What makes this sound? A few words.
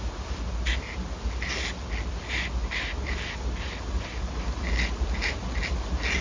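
paintbrush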